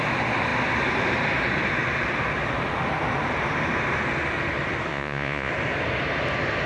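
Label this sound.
turboprop airplane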